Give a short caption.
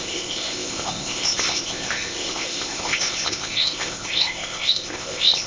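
Tropical forest ambience.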